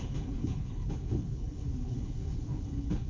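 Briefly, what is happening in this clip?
Iga Railway electric train running along the track: a steady low rumble with irregular clacks of the wheels over rail joints and a faint steady hum.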